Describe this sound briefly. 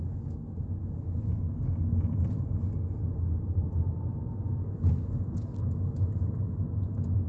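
Steady low rumble of a car's engine and tyres heard from inside the cabin while driving, with a few faint clicks and taps.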